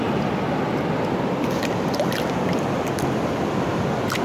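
Shallow river water rushing steadily over rocks, with a few faint clicks about two seconds in and again near the end.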